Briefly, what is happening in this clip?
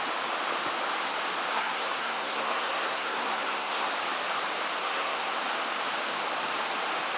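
Steady rushing of a mountain stream flowing over rocks, an even hiss with no breaks.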